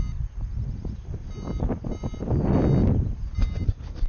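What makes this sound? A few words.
variometer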